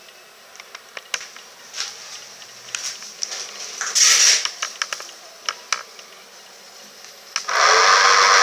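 Small electric motor of a homemade RC boat switched on from the transmitter about two thirds of the way through, running steadily for about a second and spinning the propeller. Before it, scattered light clicks and a short rustling noise about halfway through as the styrofoam boat is handled.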